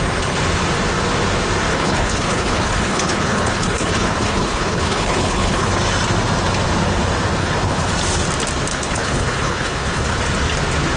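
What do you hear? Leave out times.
A vehicle driving: a steady engine and road noise, with scattered clicks and rattles now and then.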